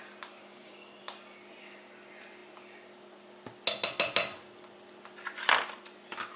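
Metal utensil knocking against a cooking pot in a quick cluster of clinks about three and a half seconds in, and once more near the end, over a faint steady hum.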